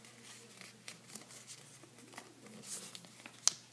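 A sheet of patterned origami paper rustling and crinkling faintly as fingers tuck in its corners and fold it, with one sharp tick a little over three and a half seconds in.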